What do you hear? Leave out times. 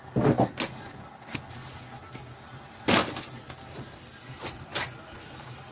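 Trading cards being handled: several short rustles and taps as cards are shuffled and a stack is set down on a wooden desk.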